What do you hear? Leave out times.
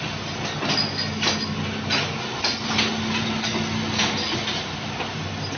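Hitachi ZX210 hydraulic excavator's diesel engine running steadily under work, with frequent metallic clanks and rattles from its steel tracks and arm linkage.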